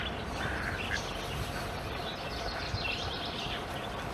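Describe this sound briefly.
Waterbirds calling on a pond.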